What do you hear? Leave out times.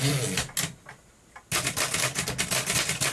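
1892 Chicago No. 1 type-sleeve typewriter being typed on: runs of rapid key clacks broken by short pauses.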